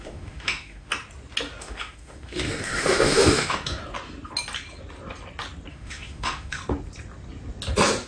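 Ramen noodles being slurped and chewed, with one long loud slurp about three seconds in, and light clicks of chopsticks and spoons against bowls.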